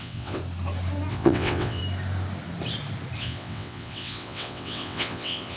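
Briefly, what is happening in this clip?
Water from a garden hose spraying against a car's side and pattering onto wet paving.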